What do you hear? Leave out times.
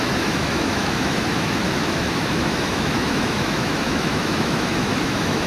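Waterfall and whitewater rapids rushing steadily, an even, unbroken rush of water.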